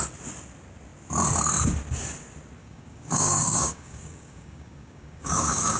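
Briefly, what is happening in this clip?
A girl fake-snoring as she plays at being asleep.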